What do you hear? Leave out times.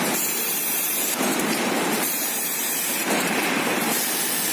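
Automatic PP woven bag cutting machine running.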